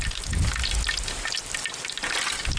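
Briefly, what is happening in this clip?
Shrimp fritters in batter deep-frying in hot oil.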